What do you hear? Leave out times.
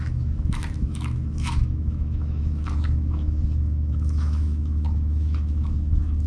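Greyhounds crunching frozen raw chicken pieces, bones and all: irregular sharp cracks and crunches over a steady low hum.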